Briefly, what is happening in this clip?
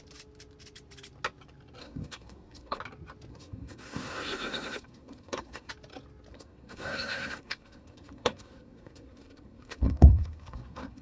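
Cordless drill/driver running in short bursts, driving screws to fix metal drawer slides. Later comes clicking and rattling as a wooden drawer is worked in and out on its metal slides.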